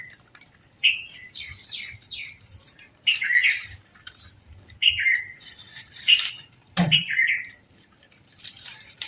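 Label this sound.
bird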